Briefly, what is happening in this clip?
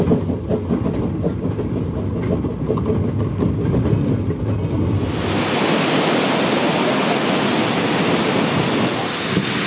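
Steam locomotive working, its exhaust beats coming fast and regular and growing louder.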